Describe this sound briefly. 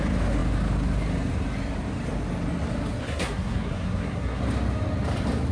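Steady low rumble of a motor vehicle engine running, with a few brief clicks.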